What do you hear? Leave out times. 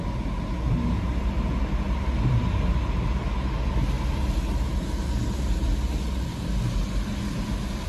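Steady low rumble of tyre and engine noise heard inside a moving car's cabin.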